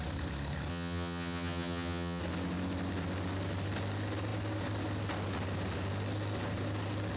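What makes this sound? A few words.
car engine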